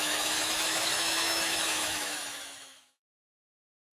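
A CNC router cutting wood: a steady whine from the spindle over the hiss of the cut, which fades out about three seconds in.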